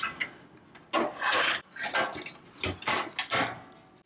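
A screwdriver scraping and prying against the sheet-metal back panel of a toaster oven, where a part is stuck down with gummy adhesive. Metal knocks and scrapes come in several irregular bursts, the loudest about a second in.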